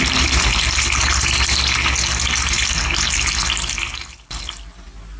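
Ajillo simmering in oil in a mess tin, with a soft bubbling hiss and many small pops. It fades away and drops to near silence about four seconds in.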